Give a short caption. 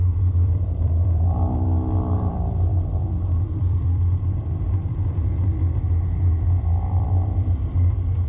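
Steady low rumble of a vehicle driving through city traffic, heard from on board.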